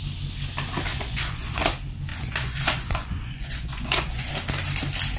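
Paper rustling and crinkling in irregular short bursts as sheets are handled and rubbed with a glue stick, over a faint steady low hum.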